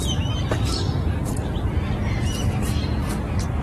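Birds chirping in short, scattered calls over a low steady rumble, with a few faint clicks.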